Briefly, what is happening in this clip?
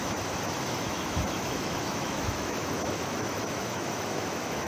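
River rapids rushing over rocks, a steady wash of white water.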